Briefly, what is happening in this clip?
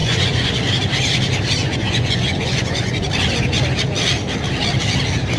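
A large flock of gulls calling continuously, many overlapping high squealing cries, over a steady low hum.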